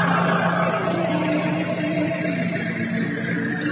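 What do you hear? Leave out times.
Engine of heavy machinery running steadily at a constant speed.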